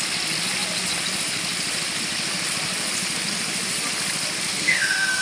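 Steady outdoor background noise with a faint low hum, and a short whistle-like tone falling in pitch near the end.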